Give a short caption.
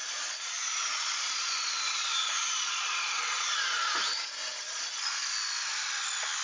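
Sliding compound miter saw running and cutting pine strips in a series of crosscuts, its whine falling in pitch again and again as the blade winds down between cuts.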